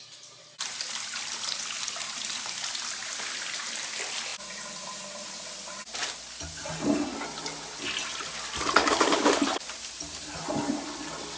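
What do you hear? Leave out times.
A toilet flushing, with water running and draining freely through a bathroom drain that has just been unblocked. The rushing comes in several loud surges over a steady hiss.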